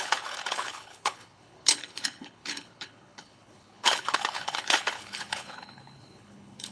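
Ice cubes clinking and clattering as they are dropped by hand into a Sea to Summit 360° 0.75 L stainless steel insulated bottle, in several short bursts of rattles and knocks.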